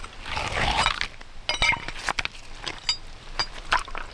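Loose wet creek stones clinking and knocking together as they are picked through by hand: a string of short, sharp clicks over trickling water.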